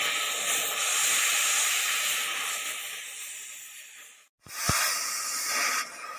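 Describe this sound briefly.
Oxy-fuel cutting torch hissing steadily as its flame cuts through a steel excavator track chain link.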